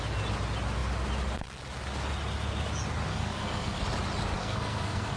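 Outdoor garden background: a steady low rumble with a few faint bird chirps, and a single sharp knock about one and a half seconds in.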